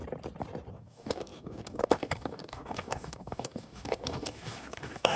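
Handling noise of a phone being taken off its mount and fitted onto a selfie stick: scattered small clicks, taps and rubbing, with a louder scrape near the end.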